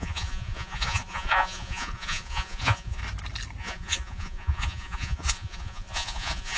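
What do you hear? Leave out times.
Close-up chewing and biting of a hamburger on a crusty bun: soft wet mouth sounds and many small clicks.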